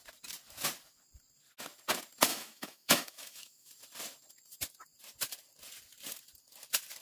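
Machete chopping into spiny palm stems: irregular sharp strikes, about one or two a second, with dry fronds and leaves rustling and crackling between them.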